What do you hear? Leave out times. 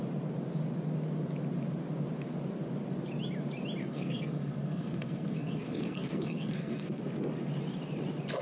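Outdoor ambience by a pond: a steady low rush.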